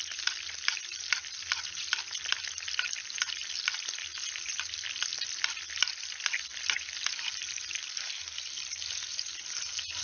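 Ribeye steak sizzling in a pan of hot melted butter as it is basted with a spoon: a steady frying hiss with frequent sharp crackles of spattering butter.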